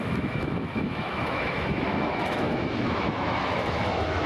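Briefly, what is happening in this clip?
Boeing 737-800's twin CFM56-7B turbofan engines at takeoff power as the jet rolls down the runway, lifts off and climbs away.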